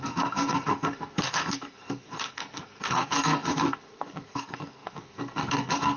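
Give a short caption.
A small hand tool scraping and cutting at a glued joint in a plastic model kit, working the part free in quick runs of short rasping strokes with short pauses between them.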